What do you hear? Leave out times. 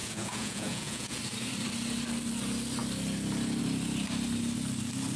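Sliced pork sizzling on a tabletop grill plate, a steady hiss.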